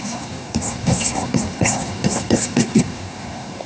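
Chalk writing a word on a blackboard: a quick run of short taps and scrapes for about three seconds, then stopping.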